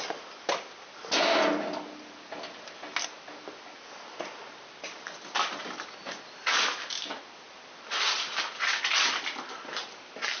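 Scattered knocks, clicks and rustling as someone moves about a garage handling things, with one loud knock about one and a half seconds in that rings briefly.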